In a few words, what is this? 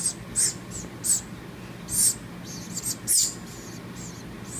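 woodpecker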